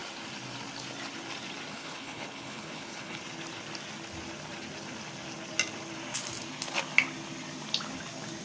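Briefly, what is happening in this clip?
A bhatura deep-frying in hot oil in a metal kadhai, the oil sizzling steadily.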